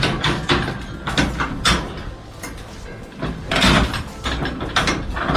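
Metal clanks and rattles from a Lakeland steel sheep handling system as its gates and chute are worked, irregular knocks, the loudest about three and a half seconds in and again near the end.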